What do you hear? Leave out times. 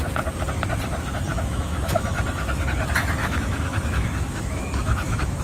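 Beagle puppy panting quickly and steadily, faint and close.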